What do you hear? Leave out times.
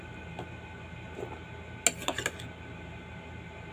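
Chopped vegetable salad being tossed in a large bowl with a serving spoon.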